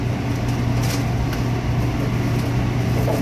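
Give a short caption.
Steady low machine hum of commercial kitchen equipment, with a few scattered knocks and clatters.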